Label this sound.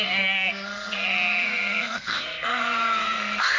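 dog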